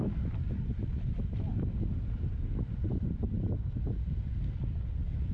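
Mountain bike descending a rough, rocky dirt trail at speed: constant wind noise on the action camera's microphone over the rumble of the tyres, with irregular knocks and rattles as the bike hits bumps.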